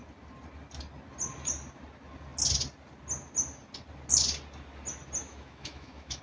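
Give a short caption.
Long-tailed tits calling: many short, very high, thin calls, some coming in quick runs, at irregular intervals.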